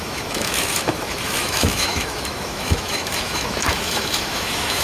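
A few separate knocks and clicks over steady outdoor background: a climber in a safety harness stepping along a sloping wooden beam, with his clipped-on gear knocking against the beam and cable.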